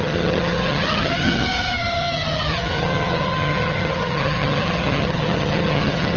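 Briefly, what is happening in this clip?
FPV racing quadcopter's motors and propellers whining steadily.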